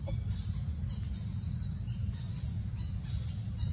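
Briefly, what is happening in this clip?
Outdoor forest ambience: a steady high-pitched drone with many short, scattered chirps or squeaks over it, and a constant low rumble underneath.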